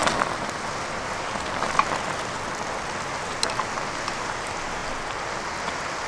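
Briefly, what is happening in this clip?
Steady low hiss of outdoor ambience broken by scattered small clicks and knocks.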